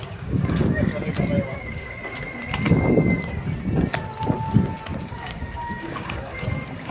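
Indistinct voices of several people talking, with scattered knocks and footsteps on wooden jetty boards. A few long, steady, high whistling tones sound, one after another.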